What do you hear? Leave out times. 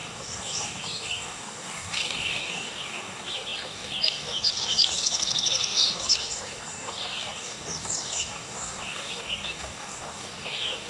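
Many small birds chirping and singing, with short high calls and trills overlapping, over a soft outdoor background hiss.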